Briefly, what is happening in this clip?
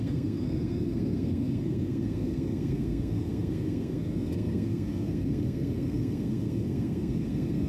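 Jet airliner cabin noise during the climb after takeoff: a steady deep rumble of the engines and airflow, with a faint high whine held steady above it.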